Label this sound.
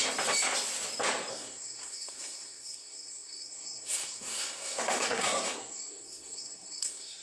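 insects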